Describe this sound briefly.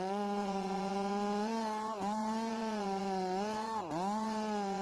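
Two-stroke chainsaw cutting into a redwood trunk at full throttle, its pitch dipping and recovering as the chain bogs under load.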